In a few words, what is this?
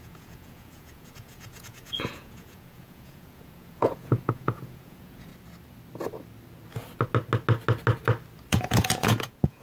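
pencil sharpener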